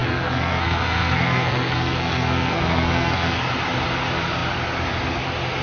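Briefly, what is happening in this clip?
Airbus A320-200's jet engines on final approach.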